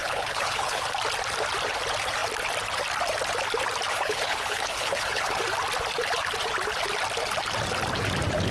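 Shallow stream running over rocks: a steady trickling babble with many small bubbling splashes and no deep rumble.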